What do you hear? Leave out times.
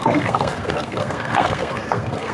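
Small lake waves lapping and slapping against the hull of a Future Beach Adventure 8.6 kayak, a constant irregular patter of little splashes and trickles.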